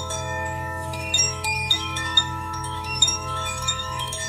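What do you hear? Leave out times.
Metal wind chimes jingling: many small strikes set off overlapping bell-like tones that ring on and blend, over a steady low hum.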